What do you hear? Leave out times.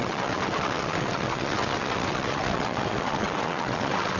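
Steady wind rush over the microphone of a motorcycle riding at road speed. Underneath it the BMW R nineT's air/oil-cooled boxer twin runs faintly, its note coming and going.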